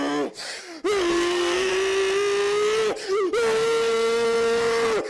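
A man screaming into a headset microphone in long held yells: a short cry at the start, then two sustained screams of about two seconds each, the second pitched higher than the first.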